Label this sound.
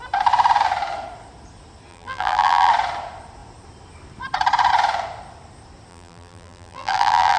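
bird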